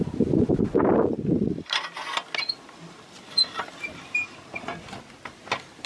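Wind buffeting the microphone at an open window: a loud, gusty low rumble that cuts off abruptly about one and a half seconds in. After that it is quiet, with scattered small clicks and light rustles.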